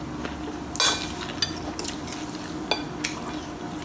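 A metal spoon clinking against a ceramic soup bowl while eating: one sharp clink about a second in, then a few lighter taps.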